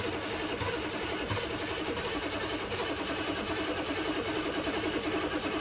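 A 1985 GMC Jimmy's 6.2-litre Detroit Diesel V8 cranking steadily on the starter without catching. It turns over but will not run, a fault the owner puts down to a failing Stanadyne injector pump.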